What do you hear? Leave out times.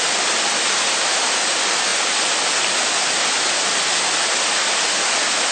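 Steady rush of the Bigăr waterfall: water spilling over a moss-covered rock face into a pool, an even, unbroken hiss.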